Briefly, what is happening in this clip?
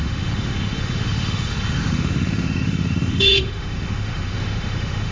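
Kawasaki Z900's inline-four engine running steadily at low speed while the bike is ridden slowly over a dirt lot.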